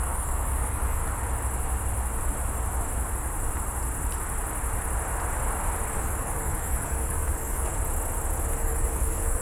night walk from Berlin Buch Moorlinse to Karow, listening to intense cricket sounds, a S-Bahn train, passing the Autobahn bridge, violent traffic noise, then crickets again, later Italian tree crickets with its low-pitched sounds, then 3 youngsters w/ a boom box, hanging out under a bridge in the dark
(Sony PCM D50, Primo EM172)